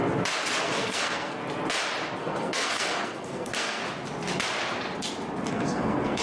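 Pike pole driven up again and again into a plywood ceiling panel, a sharp crack of splintering wood roughly once a second. It is knocking a hole out of the panel in a pike pole ceiling prop.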